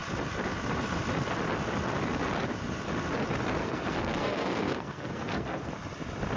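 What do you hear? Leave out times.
Cummins 4BTA-3.9 four-cylinder diesel engine of a 1988 Versatile 276 bi-directional tractor running while the front loader bucket is raised, with wind on the microphone.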